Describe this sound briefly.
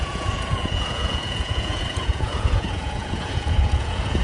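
Electric RC crawler truck driving along a dirt trail, its motor and gears giving a steady high whine.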